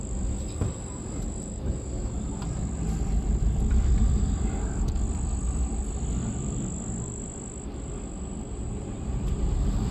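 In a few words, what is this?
car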